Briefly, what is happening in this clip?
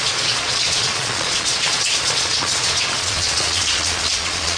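Steady rain, a dense patter of drops, with a low rumble that swells and fades underneath and a faint steady hum.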